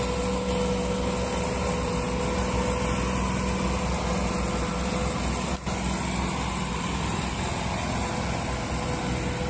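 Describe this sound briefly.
Massey Ferguson 260 tractor's three-cylinder diesel engine running steadily under heavy load, pulling a trolley piled with sugarcane.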